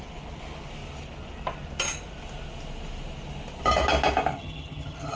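A metal spoon clinking against a frying pan and dishes while oil is spread: a few scattered clinks, with a louder cluster of ringing clinks about three and a half seconds in, over a faint low hum.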